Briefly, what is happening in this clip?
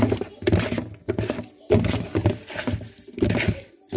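A hand mixing raw chicken pieces in a wet liquid marinade in a bowl: irregular wet squelches and slaps as the meat is squeezed and turned.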